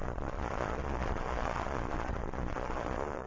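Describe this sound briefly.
Loud, continuous wind buffeting on the microphone of a camera on a moving bicycle.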